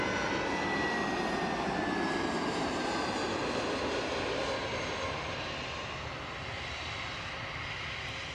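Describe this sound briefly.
Twin jet engines of an Airbus A320-family airliner on low final approach.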